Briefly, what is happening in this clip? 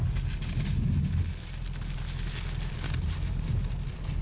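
Rain pattering on a Roush Mustang's roof and windshield, heard from inside the cabin, over a steady low rumble from the car.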